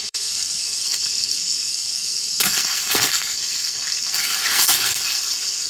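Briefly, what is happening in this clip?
Machete chopping sugarcane stalks: sharp, irregular blows, some in quick pairs, over a steady high-pitched insect drone.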